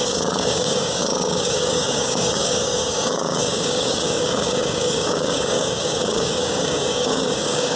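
Domestic cat purring softly and steadily while having its chin scratched, the purr swelling gently about once a second.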